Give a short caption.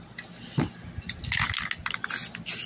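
Aerosol cans of flat camouflage spray paint hissing in several short bursts as paint is sprayed on, with sharp clicks from the cans being handled and set down.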